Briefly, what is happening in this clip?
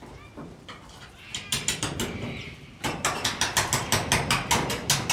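Hammer striking a thin file reworked into a chisel, driving it through spot welds on the steel roof channel of a 1961 Volkswagen Type 2 splitscreen bus: bursts of quick metallic taps.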